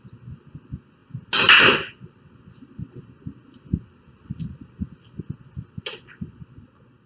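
Pool break in 10-ball: the cue ball smashes into the racked balls about one and a half seconds in, a loud sharp clatter of ball on ball. Softer knocks follow as the balls spread over the table, with one sharper click near the end.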